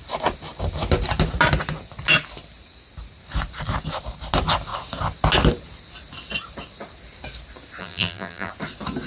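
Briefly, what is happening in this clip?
Kitchen knife cutting through the crisp baked filo crust of a spinach byrek in a metal baking pan: scattered crackles and clicks as the blade goes through the pastry and knocks on the pan.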